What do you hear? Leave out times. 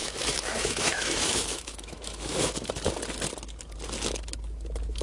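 A plastic takeout bag and its paper contents crinkling and rustling steadily as they are handled and opened, over a low steady hum.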